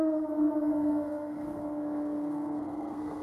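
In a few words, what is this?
train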